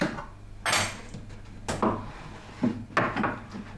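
Wooden slide-out tray being drawn out of a machine toolbox cabinet, with a few knocks and metallic clinks, about one a second, from the steel spanners it holds.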